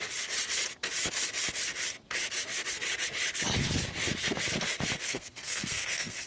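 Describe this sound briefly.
Stiff bristle scrub brush scrubbing a wet, soapy plastic air-conditioner front grille in quick back-and-forth strokes, working off grime that soap and water alone won't lift.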